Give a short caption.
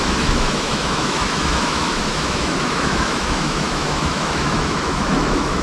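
Steady hiss of background noise with no distinct sounds standing out.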